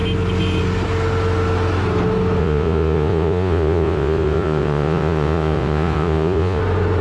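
Tractor diesel engine running steadily at working speed, its pitch wavering up and down a little.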